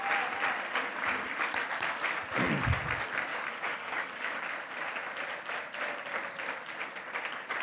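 Audience applauding, the clapping gradually dying down toward the end.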